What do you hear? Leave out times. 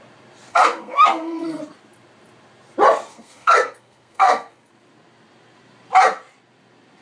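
A young boxer dog barking.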